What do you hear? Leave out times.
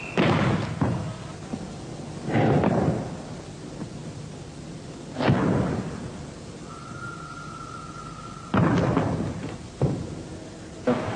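Bajiquan strikes and take-downs on a training partner.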